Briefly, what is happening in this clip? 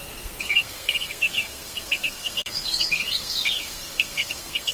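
Fieldfare nestlings begging in the nest.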